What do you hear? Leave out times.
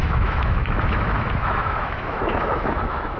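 Wind buffeting the camera microphone and the tyres of a Cube Stereo 120 Pro electric mountain bike rolling fast over a muddy, leaf-strewn trail, with scattered knocks and rattles from the bike over bumps.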